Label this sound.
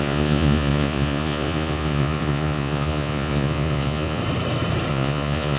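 combine harvester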